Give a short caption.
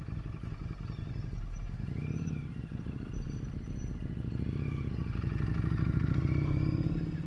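Learner motorcycle engine running during a slow cornering exercise.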